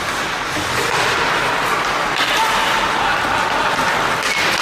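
Rink sound of an ice hockey game: sharp clacks of sticks and puck, one about a second in, another a little later and a quick cluster of three near the end, over a steady background of distant voices from players and spectators.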